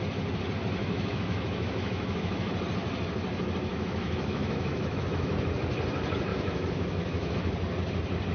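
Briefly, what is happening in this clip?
Electric-motor, belt-driven chaff cutter running steadily under load, its blades chopping green fodder as it is fed in and its blower throwing the cut pieces out.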